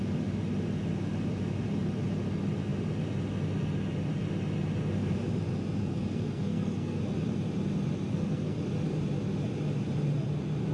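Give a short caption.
Inside the cabin of an ATR 42 twin turboprop on landing: a steady engine and propeller drone.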